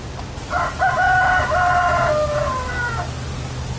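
A bird giving one long crowing call, several linked notes that end in a drawn-out, falling last note.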